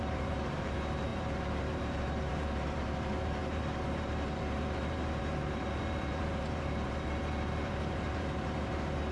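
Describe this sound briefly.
The six-cylinder Perkins 6.354 diesel of a 1964 Chamberlain Countryman 6 tractor runs steadily under load, pulling an air seeder with its tines in the ground. It is heard from the driver's seat in the cab, with a deep, even drone.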